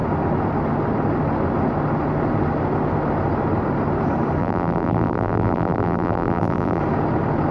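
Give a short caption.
A Thomas Saf-T-Liner C2 school bus's engine running steadily as the bus creeps forward at low speed, heard close up along the bus's side. A few faint high ticks sound now and then.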